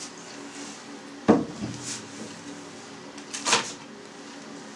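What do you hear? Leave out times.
Scattered knocks and clatters of a home cheese press being taken apart: its wooden pressing board lifted off and stainless steel trays handled.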